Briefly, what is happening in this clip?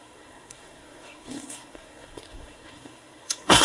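A man coughing hard.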